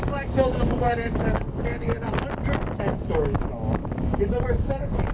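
Wind buffeting the microphone on a moving speedboat, a steady low rumble with frequent gusts and thumps, with indistinct talking over it.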